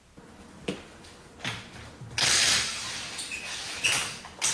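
A wrench working the lug bolts of a car's front wheel. A click comes about a second in, then several short bursts of mechanical rattling; the loudest, about two and a half seconds in, lasts about half a second.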